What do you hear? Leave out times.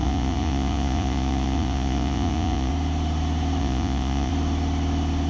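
Piston engine and propeller of a single-engine light airplane running steadily in cruise flight, a constant low drone heard from inside the cockpit.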